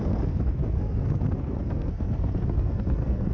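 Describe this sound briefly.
Steady, heavy wind buffeting on the microphone of a helmet-mounted camera on a BMW 1200GS Adventure motorcycle at highway speed. Engine and road noise are blended into the rush.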